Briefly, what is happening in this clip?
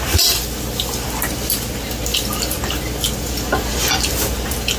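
Forks and fingers clinking and scraping on dinner plates during a meal: scattered light clicks.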